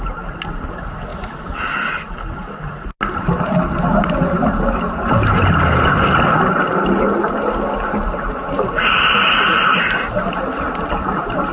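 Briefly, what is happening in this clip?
Scuba diver breathing through a regulator underwater.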